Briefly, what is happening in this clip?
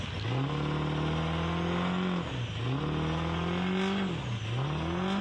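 Full-size pickup truck doing a burnout: its engine revs up and down repeatedly.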